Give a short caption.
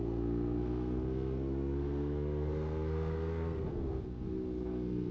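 Bajaj Pulsar 200NS single-cylinder engine, breathing through an aftermarket full-system exhaust, on the move: it climbs in pitch as the revs rise and drops back at each gear change, several times over.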